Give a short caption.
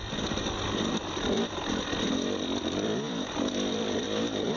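2018 Husqvarna TX300's two-stroke engine revving up and down as the throttle is worked while riding a rough dirt trail, with frequent short knocks.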